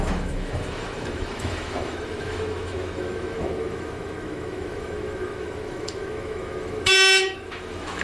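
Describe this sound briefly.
2007 ThyssenKrupp hydraulic elevator travelling down one floor, a steady low hum from the hydraulics and the car's ride, nice and quiet.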